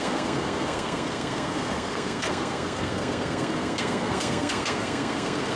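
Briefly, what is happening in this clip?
Steady rain falling.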